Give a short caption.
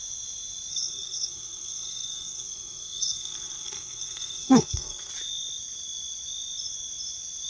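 Night chorus of crickets and other insects: several steady, high-pitched trills at different pitches.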